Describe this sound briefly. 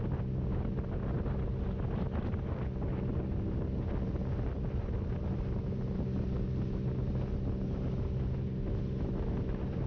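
Center-console fishing boat's engine running steadily under way, a low even engine note.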